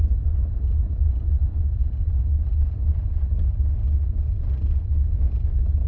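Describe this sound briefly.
Storm-force wind buffeting the microphone on the open deck of a ferry underway: a loud, steady low rumble that flutters unevenly, with a lighter rushing of wind and sea above it.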